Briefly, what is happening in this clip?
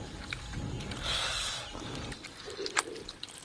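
A person eating by hand, chewing with lip smacks and a few sharp mouth clicks.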